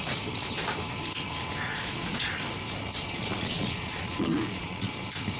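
Eating sounds from two people eating rice by hand from steel plates: wet chewing and lip smacks with scattered small clicks. A brief low vocal sound comes about four seconds in.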